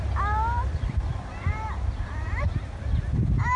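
A crow cawing repeatedly, a run of short, evenly shaped caws about every second, over low wind rumble on the microphone.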